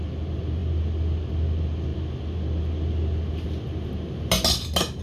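Steady low hum, then a few sharp clinks of a utensil against a dish about four and a half seconds in.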